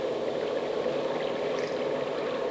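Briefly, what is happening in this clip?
Playback of a field recording of the South Florida coastline.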